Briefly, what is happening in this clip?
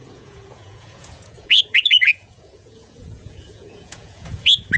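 Red-whiskered bulbul singing.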